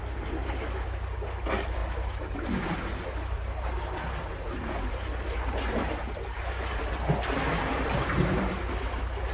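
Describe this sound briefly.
Sea water surging and sloshing among concrete tetrapods, with wind buffeting the microphone as a steady low rumble.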